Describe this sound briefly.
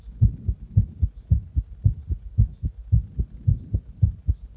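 A human heartbeat recorded close up: a steady, regular train of low, dull beats. By the uploader's account it was recorded just after drinking a Monster energy drink and applying pressure.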